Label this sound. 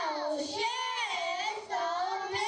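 child singing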